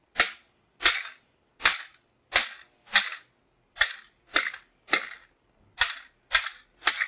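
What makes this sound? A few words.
plastic cassette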